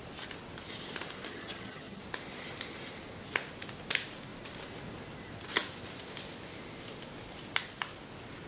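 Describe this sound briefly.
Kami origami paper being folded and shaped by hand: irregular crisp crackles and sharp clicks as the paper is creased and pinched, with soft rustling in between.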